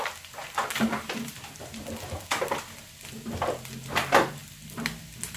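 Food frying in a pan on a gas hob: a steady sizzle with frequent irregular sharp crackles and pops of spitting oil.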